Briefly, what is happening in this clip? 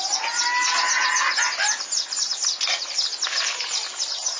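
Kitchen knife chopping ginger on a plastic cutting board.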